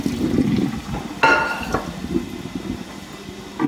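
Hot water and parboiled chicken pieces poured from a pot into a stainless steel mesh colander in a metal sink, splashing, with one sharp ringing metal clang about one and a half seconds in and a smaller knock near the end. This is the draining of the first boil, which takes away the chicken's raw smell.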